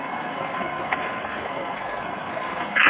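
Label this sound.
tractor engine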